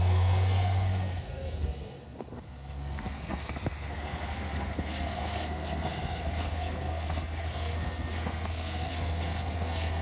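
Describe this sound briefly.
Semi truck's straight-piped Cat C15 diesel pulling hard under acceleration. The loud low drone drops out briefly several times as it goes through the gears.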